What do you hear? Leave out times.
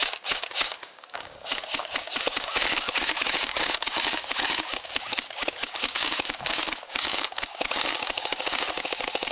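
Airsoft guns firing.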